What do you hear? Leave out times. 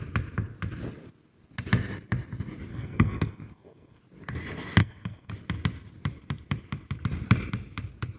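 Handwriting on a board during a lecture: groups of short scratching strokes and taps separated by brief pauses.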